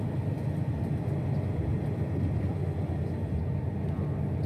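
Airport transfer bus running, a steady low rumble heard from inside the passenger cabin, with a short click near the end.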